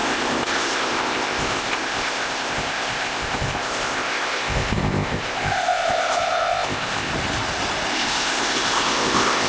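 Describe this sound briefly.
Sea surf washing onto a beach, a steady rushing wash, with wind buffeting the microphone.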